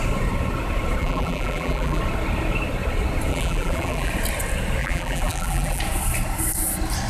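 SEPTA RL1A locomotive #60 at the head of the wire train running steadily: a low rumble with steady hum tones above it. A few short clicks are heard from about three and a half seconds in.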